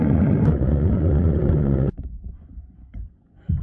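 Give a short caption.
Water sloshing and gurgling as a spin mop's head is plunged and worked in its bucket, partly heard from below the water surface.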